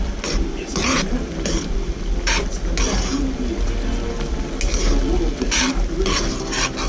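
A metal spoon stirring and scraping a simmering tomato stew sauce around a wok-style pan, in irregular strokes about once a second, over a soft sizzle.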